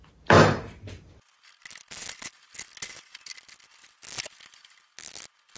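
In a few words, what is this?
clock mainspring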